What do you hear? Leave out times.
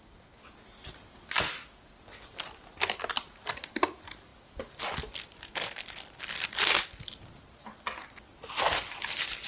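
Unboxing a 32-inch monitor: a cardboard box being pulled open and lifted off, with irregular bursts of cardboard scraping, tearing and rustling and a few knocks.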